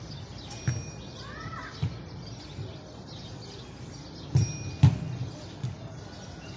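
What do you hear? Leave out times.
Outdoor ambience: small birds chirping repeatedly over a steady background hiss. A few sharp clicks cut through it.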